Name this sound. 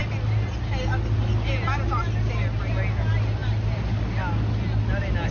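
boat engine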